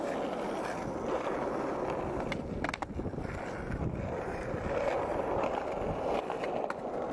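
Skateboard wheels rolling over rough asphalt, a steady loud rumble, with a couple of sharp clacks of the board about three seconds in.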